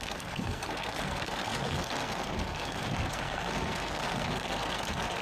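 Rain pelting a vehicle's windshield and roof, heard from inside the car: a dense, steady patter of drop strikes.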